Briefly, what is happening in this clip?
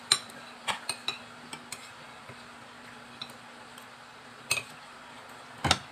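Metal fork and spoon clinking and scraping against a ceramic plate while eating, in scattered sharp clicks.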